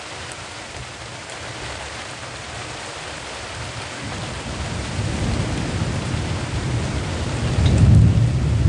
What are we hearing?
Thunderstorm with Heavy Rain
A raw recording of thunderstorm that my father recorded, Istanbul, Turkey.
Heavy thunderstorm interrupting sleep at 3 am (but it didn't wake me up)
thunderstorm, shower, atmosphere, thunder-storm, weather, ambient, ambience, rain, drip, raining, nature, ambiance, rolling-thunder, storm, rumble, field-recording, lightning, water, thunder